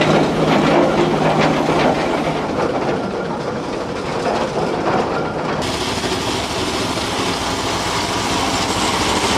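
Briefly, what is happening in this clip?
Antique steam engines running, heard in three cuts. First a Rumely steam traction engine running loudly with steam hiss.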